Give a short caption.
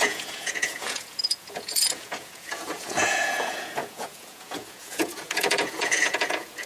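A new metal brake line being handled and test-fitted along the underbody of a 1993 Jeep Cherokee: irregular taps, clicks and short scrapes of the tubing against the frame and its clips.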